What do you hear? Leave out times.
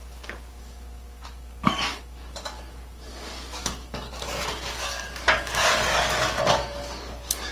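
A rusty two-man crosscut saw blade and its handle hardware being handled and turned over: irregular metallic clanks, clicks and rattles.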